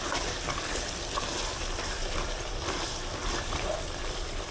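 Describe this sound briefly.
Curry chicken back sizzling in a metal pot as a metal spoon stirs it.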